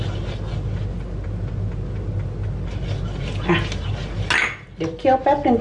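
A plastic spatula stirring and scraping thick sauce in a nonstick frying pan, with a sharper knock or clatter against the pan about four and a half seconds in.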